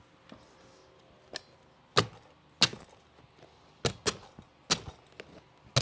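Carpet knee kicker being struck again and again, about ten sharp thumps in an uneven rhythm, some in quick pairs, as its teeth stretch a carpet stair runner tight across the tread.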